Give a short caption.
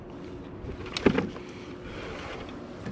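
Knocks and thumps of a landed bass, net and tackle being handled against a plastic fishing kayak's hull and deck.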